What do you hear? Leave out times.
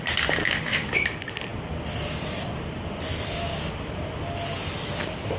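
Aerosol can of Plasti Dip spraying in short sprays, about eight in a row with brief pauses between.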